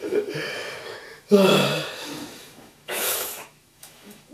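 A man sobbing, his face in his hands: a loud, breathy, voiced cry about one and a half seconds in, then a short, sharp rushing breath, with ragged breathing between.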